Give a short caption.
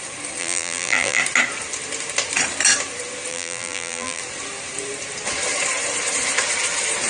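Marinated mutton sizzling as it goes into onions and spices frying in oil in an aluminium pressure cooker. The frying starts quietly.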